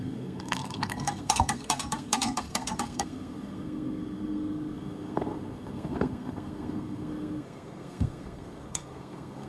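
A wire whisk clinking rapidly against the sides of a glass measuring jug for a few seconds as it stirs liquid cheesecake batter. Then a few soft knocks over a faint steady hum.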